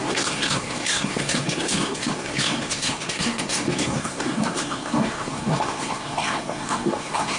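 A small dog crunching dry kibble from a plastic bowl: faint, irregular crunching clicks that thin out around the middle, when it lifts its head, and pick up again near the end.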